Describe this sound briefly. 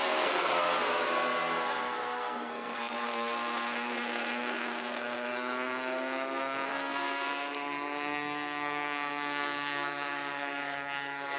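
Small two-stroke petrol engines of radio-controlled scale model planes in flight, the engine note rising and falling as they manoeuvre.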